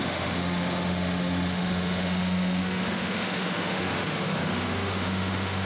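Cab-over semi-truck hauling a shipping container, its diesel engine running steadily as it drives past on a wet road, with a constant hiss of tyres on wet asphalt.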